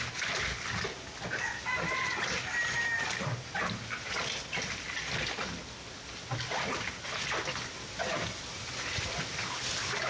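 Hands scrubbing and squeezing waterlogged, shredded paper against the ribbed washboard of a plastic laundry tub, an irregular run of wet rubbing, squelching and small splashes as the paper breaks down into papier-mâché pulp. A short pitched call, like a hen clucking, sounds in the background about one and a half to three and a half seconds in.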